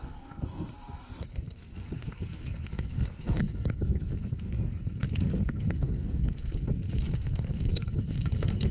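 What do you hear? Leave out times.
Mountain bike riding down a rough dirt downhill trail: wind buffeting the microphone over tyre rumble, with scattered rattles and knocks from the bike over bumps.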